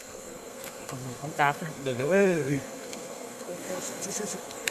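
Honeybees buzzing steadily around their comb in a hollow tree trunk being torn open, a disturbed colony. A short voice breaks in about two seconds in.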